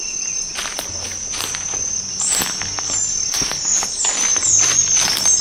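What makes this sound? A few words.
footsteps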